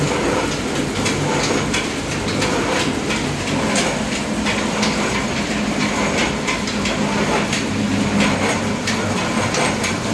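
Mustard-oil expeller (screw press) running steadily as it crushes mustard seed: a continuous mechanical hum with a fast, irregular clatter of small knocks.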